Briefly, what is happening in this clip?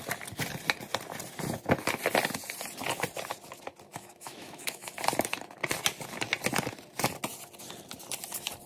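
A creased sheet of letter-size paper being folded and pressed by hand: irregular crinkling and rustling with sharp crackles as the creases are made.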